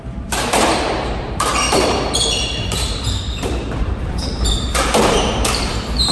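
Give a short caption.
A squash rally: a rapid, uneven series of sharp smacks as the ball is struck by racquets and hits the court walls, echoing in the enclosed court, with short high squeaks of court shoes on the hardwood floor between the shots.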